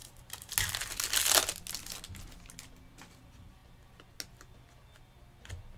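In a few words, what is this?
card pack wrapper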